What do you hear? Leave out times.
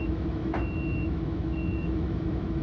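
Steady rumble of a Metrolink commuter train in motion, heard inside the passenger coach, with a constant hum.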